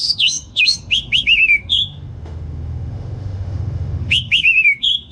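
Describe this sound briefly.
Orange-headed thrush singing.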